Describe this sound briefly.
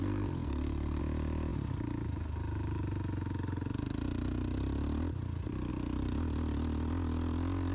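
A big-bored Honda 400EX ATV's single-cylinder four-stroke engine running under way.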